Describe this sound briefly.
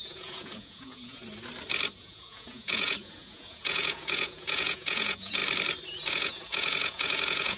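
Loud buzzing of forest insects, starting and stopping in pulses.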